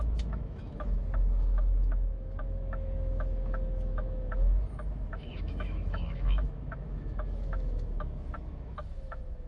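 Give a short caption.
Inside a Scania truck's cab.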